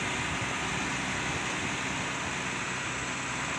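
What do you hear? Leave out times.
Heavy truck's diesel engine idling steadily up close, with a few short louder surges of noise over it.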